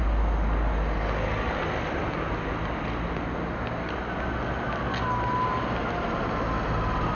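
Steady rushing outdoor noise, with a faint thin whine gliding slightly downward in the second half.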